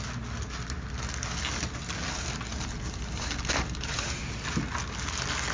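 Paper and clothing rustling as a patient shifts on a chiropractic table's paper-covered headrest, with one sharp crack about two-thirds of the way through.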